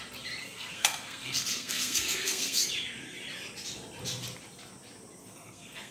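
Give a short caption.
Close-up eating sounds of biryani eaten by hand: wet chewing, lip-smacking and fingers working rice on the plates, heard as scattered short, sharp clicks and crackles.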